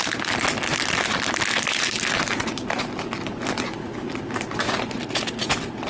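Plastic blind bag of a Transformers Micro Changers figure crinkling as it is torn open and handled by hand. The crinkling is dense for the first three seconds or so, then drops to quieter, scattered rustles and clicks as the contents are taken out.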